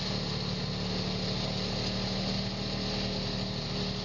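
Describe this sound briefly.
Side-by-side UTV engine running under way on a rough dirt trail, its pitch rising and falling with the throttle, over a steady hiss.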